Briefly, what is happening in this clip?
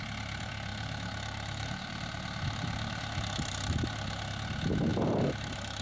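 Mahindra Yuvo 575 DI tractor's four-cylinder diesel engine running steadily while it pulls a tine cultivator through the soil.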